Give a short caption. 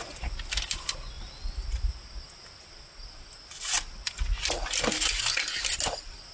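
Light clicks and clacks of a compact folding camp table's shock-corded aluminium poles being snapped into the frame hub and legs, one sharp click at a time at irregular intervals.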